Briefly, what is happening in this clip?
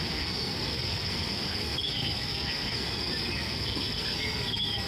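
Steady high-pitched insect drone, with short chirps scattered irregularly over it.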